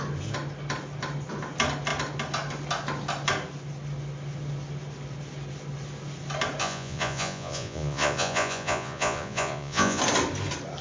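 Quick sharp clicks, about five a second, from hand tools at work on an ATV, in two spells with a pause of about three seconds between; a steady low hum runs underneath.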